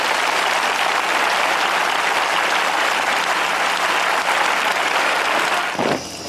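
Large crowd applauding steadily, stopping abruptly near the end and leaving a few sharp knocks.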